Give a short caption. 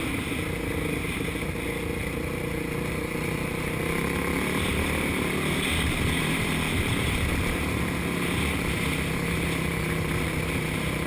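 Kawasaki KX125 two-stroke motocross bike running along a dirt trail, heard from on board, its engine note rising and falling as the rider works the throttle.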